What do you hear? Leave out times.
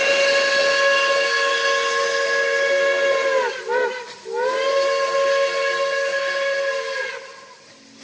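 Chime steam whistle of Iowa Interstate QJ 2-10-2 No. 6988, sounded in long blasts with one short blast between the last two.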